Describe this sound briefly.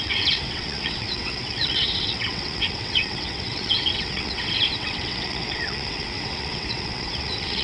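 A steady, high insect drone, with many short bird chirps scattered over it.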